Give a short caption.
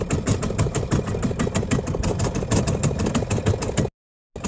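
Fishing boat's engine running with a fast, even chugging pulse.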